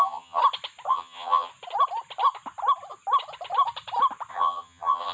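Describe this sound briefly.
White-breasted waterhens calling.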